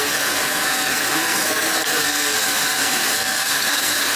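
Sliced onions sizzling steadily in hot oil in a nonstick pan as garlic is added and stirred in with a spatula, with a light knock of the spatula about two seconds in.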